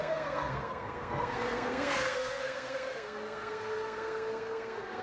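Ferrari 458 Italia's naturally aspirated V8 through an Fi valved exhaust, a high-pitched engine note as the car drives past, loudest about one and a half seconds in. Its pitch drops in steps as it pulls away.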